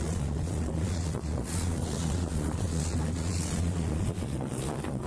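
Wind buffeting the microphone on a small river boat under way, with water splashing and rushing along the hull through choppy water.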